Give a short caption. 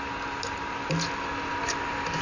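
Chicken intestine adobo sizzling in a nonstick pot while a plastic spatula stirs it, with irregular sharp clicks and knocks of the spatula against the pan. A steady hum from the induction cooktop runs underneath.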